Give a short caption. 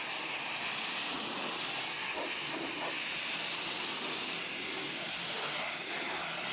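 Pressure washer lance spraying a high-pressure water jet over a car's wheel, windows and door panels: a loud, steady hiss of water striking the bodywork and glass.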